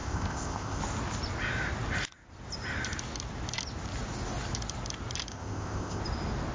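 Two short, harsh bird calls about two and three seconds in, over a steady low outdoor rumble; the sound cuts out abruptly for a moment between the calls.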